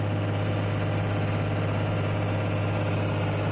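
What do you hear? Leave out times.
A 24-valve Cummins 5.9-litre inline-six turbodiesel heard from inside the cab, cruising steadily at about 2,000 rpm while towing a trailer.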